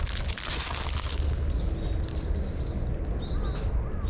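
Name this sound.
leaves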